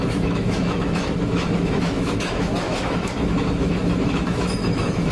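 Forging-shop machinery running, a mechanical power press among it: a steady mechanical drone with irregular metallic clanks and knocks.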